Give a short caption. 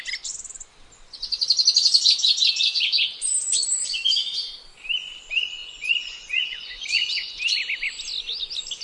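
A dense chorus of birds chirping and trilling, many calls overlapping.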